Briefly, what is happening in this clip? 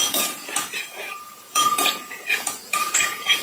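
A metal spoon clinking faintly against a glass as it scoops out the milk drink: a few light clinks, one of them leaving a brief ringing tone.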